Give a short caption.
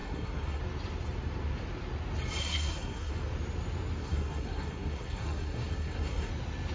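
Passenger train pulling out.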